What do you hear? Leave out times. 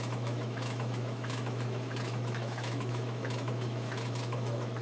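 Metal shaper running, its ram going back and forth as the tool takes a light finishing cut of two thousandths of an inch across an aluminum block. A steady motor hum lies under a regular, even clicking that repeats with the strokes.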